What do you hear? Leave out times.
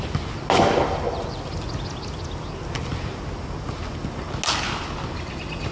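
Softball bat hitting fastpitch softballs in batting practice.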